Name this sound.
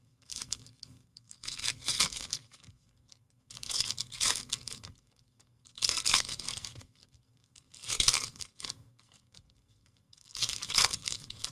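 card pack wrapper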